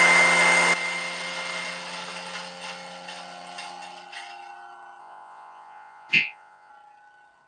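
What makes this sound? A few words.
coffee grinder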